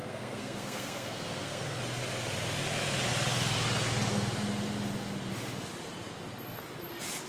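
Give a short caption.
A motor vehicle driving past in street traffic.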